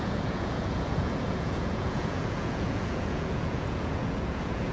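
Steady wind rumble on the microphone of a motor boat under way, over the boat's running noise and water rush.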